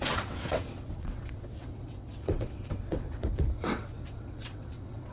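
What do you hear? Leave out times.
A few short, sharp clicks and rustles of things being handled.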